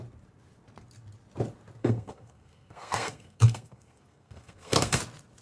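Cardboard trading-card boxes being handled on a table: several short sliding scrapes and rustles, with a soft thump about three and a half seconds in.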